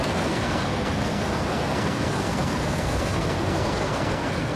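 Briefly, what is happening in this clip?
Freight train cars rolling past close by, a steady loud noise of steel wheels on rail that does not let up.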